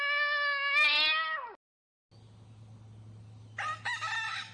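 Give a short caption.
A run of different animal calls cut one after another.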